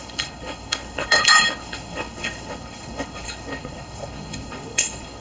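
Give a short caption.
A person eating octopus dishes: faint chewing and many small clicks of a spoon or chopsticks against bowls.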